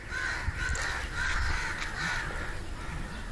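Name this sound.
crow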